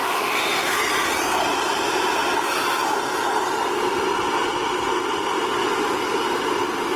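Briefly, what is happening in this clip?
Steady rushing of a blower on its lowest setting, forcing air into a homemade charcoal-fired bucket furnace so that the fire burns hotter.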